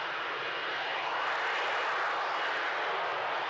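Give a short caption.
F-35B's F135 jet engine and lift fan holding the jet in a hover, a loud steady jet roar with a thin high whine on top that swells slightly now and then.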